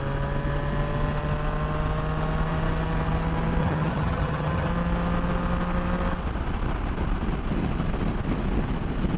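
Triumph Tiger Sport 660's three-cylinder engine pulling under steady acceleration, its pitch rising slowly. About six seconds in, the engine note drops out suddenly, leaving a loud rush of wind and road noise on the microphone.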